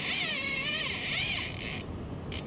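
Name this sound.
fly reel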